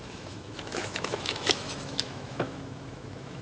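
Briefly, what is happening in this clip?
Soft rustling and scattered light clicks of small objects being handled by hand.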